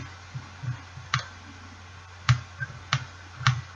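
About seven light, irregularly spaced clicks as a glowing twisted 26-gauge kanthal coil is pulsed on the vape mod and pinched back into shape with ceramic tweezers.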